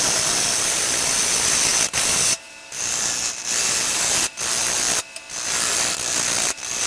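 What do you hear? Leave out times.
Turning gouge cutting a spinning glued-up madrone and walnut bowl blank on a wood lathe.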